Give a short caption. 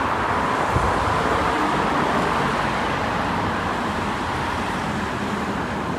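City bus on the move heard from aboard: a steady low engine rumble under road noise.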